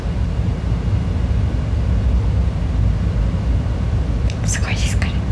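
A woman's soft whispered speech and breaths, one brief breathy burst at the start and another about four and a half seconds in, over a steady low hum.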